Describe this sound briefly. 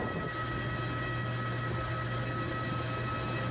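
Steady mechanical whine and drone on the apron beside a parked Airbus A319, typical of an airliner's auxiliary power or ground power running: two steady high tones over a low hum that does not change.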